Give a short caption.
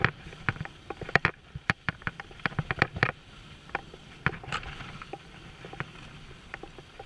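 Mountain bike riding fast down a rocky dirt trail: a steady rumble of tyres on dirt and loose stones, broken by frequent sharp rattles and knocks as the bike hits rocks and bumps.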